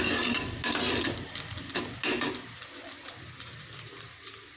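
A steel spoon stirring and scraping diced rice dumplings in an earthen clay pot, several strokes in the first half before it quietens, with a faint sizzle of the tempering over low heat.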